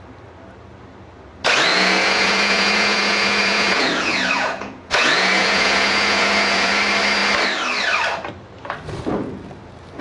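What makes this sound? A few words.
pressure washer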